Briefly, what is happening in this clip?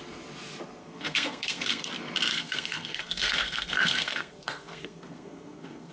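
Crunching toast and sharp knocks of a large kitchen knife on a cutting mat as a toasted BLT sandwich is pressed together and cut in half, in several scattered bursts.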